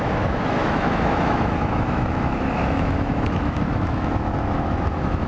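Bajaj Avenger 220's single-cylinder engine running as the motorcycle pulls away and gathers speed, its pitch climbing slowly, with wind rushing on the microphone.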